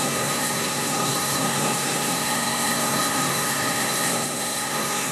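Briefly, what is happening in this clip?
CNC milling machine cutting a metal block under flood coolant: a steady machining whine of several held tones over a dense hiss.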